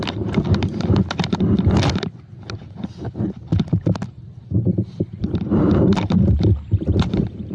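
Irregular knocks and clatter in a small fishing boat as a gill net with a caught catfish is hauled in by hand.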